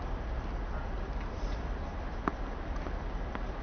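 Tennis ball struck with a racket, one sharp pop about two and a half seconds in, with a few fainter ball knocks around it. Under it runs a steady low rumble.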